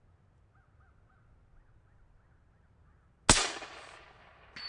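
A single shot from an AirForce Texan .457 LSS precharged big-bore air rifle, a sharp loud crack with a short fading tail, firing a 350-grain slug. A little over a second later comes a faint high ring, the slug striking the 6-inch steel plate at 200 yards.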